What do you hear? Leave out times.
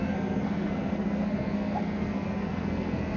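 Volvo EC700 large crawler excavator's diesel engine running steadily, with a deep drone.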